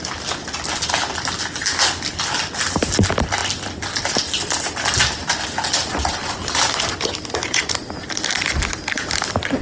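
Foil wrapper of a Pokémon card booster pack crinkling and crackling in the hands, in fits and starts, as someone struggles to tear it open. There is one brief sharp knock about three seconds in.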